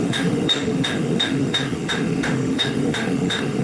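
Hand hammer striking red-hot steel on an anvil in a steady rhythm of about three blows a second, each blow with a short metallic ping: the forge-welded farrier's-rasp tomahawk head being flattened.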